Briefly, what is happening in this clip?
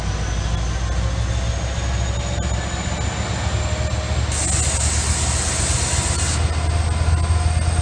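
Israel Railways diesel locomotive passing close at low speed with its double-deck coaches, its engine giving a steady deep rumble that grows louder as it draws level.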